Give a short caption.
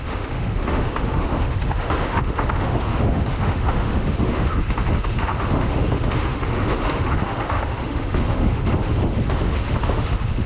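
Wind buffeting the camera microphone over the chatter and rattle of a mountain bike and its tyres riding a rough dirt trail.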